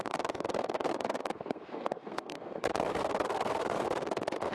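Single-engine piston airplane's engine and propeller running at low taxi power, heard inside the cockpit as a steady, rapidly pulsing drone. It eases off briefly about two seconds in and comes back up a little about a second later.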